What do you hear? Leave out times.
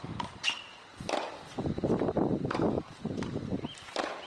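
Tennis racket strikes and ball bounces on a hard court during a rally.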